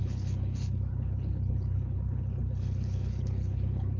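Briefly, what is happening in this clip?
Dodge SRT-4's turbocharged 2.4-litre four-cylinder idling through a 3-inch exhaust, heard from inside the cabin as a steady low drone.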